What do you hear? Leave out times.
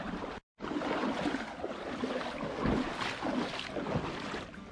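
Water splashing and trickling around kayaks as paddles dip and stroke through the river, in uneven splashes.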